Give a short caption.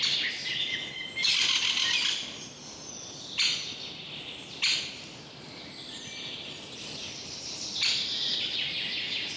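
Birds chirping and calling in overlapping bouts.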